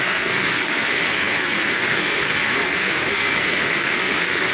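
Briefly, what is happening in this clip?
Small waterfall splashing down a rock face into a rocky pool: a steady, even rush of falling water.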